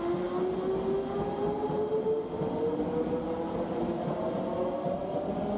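Odakyu stainless commuter EMU accelerating away from a platform: its VVVF inverter traction motors whine in several tones that rise steadily in pitch as the train picks up speed, over the rumble of wheels on rail.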